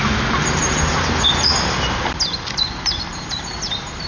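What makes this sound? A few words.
bird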